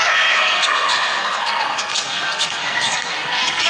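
A basketball bouncing on the hardwood court during play, with short high squeaks over the steady din of the arena.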